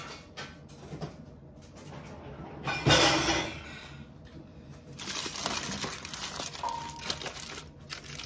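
Kitchen clean-up handling sounds: a few light clicks, a loud brief rustling clatter about three seconds in, then a few seconds of crinkling and rustling.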